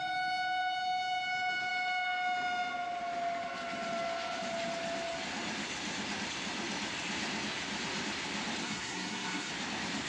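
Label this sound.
freight train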